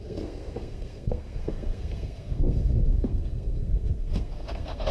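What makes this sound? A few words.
footsteps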